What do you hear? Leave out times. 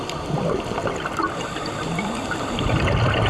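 Scuba regulator breathing heard underwater.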